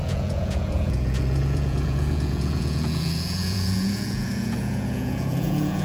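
The 2013 Chevy 2500HD's LML Duramax 6.6 L turbo-diesel V8, breathing through a 5-inch straight-pipe exhaust with the DPF deleted, sounds loud as the truck passes close and accelerates away. Its pitch climbs, drops back about three and a half seconds in, and climbs again.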